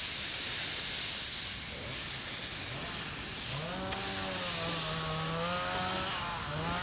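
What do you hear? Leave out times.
Steady steam hiss from a wood-fired 760 mm narrow-gauge steam locomotive, with steam escaping low down at the cylinders.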